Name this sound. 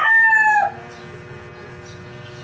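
rooster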